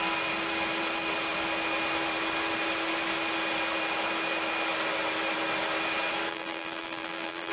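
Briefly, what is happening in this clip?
Cordless drill boring through a metal impeller paddle on a snowblower. After a few light clicks.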